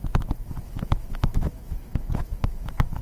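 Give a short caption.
A stylus writing on a tablet.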